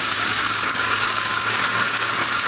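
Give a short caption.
Formula RP1 single-seater race car at speed on track: its engine runs hard, and the pitch climbs in several slow sweeps as it accelerates. A steady rush of wind and road noise from the open cockpit runs under it.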